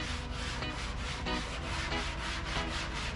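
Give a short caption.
Hand block sanding of primed truck metal with 180-grit sandpaper.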